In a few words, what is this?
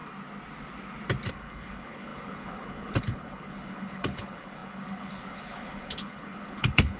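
clicks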